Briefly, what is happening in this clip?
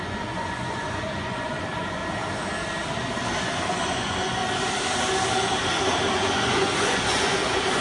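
Washington Metro 7000-series subway train approaching and pulling into an underground station.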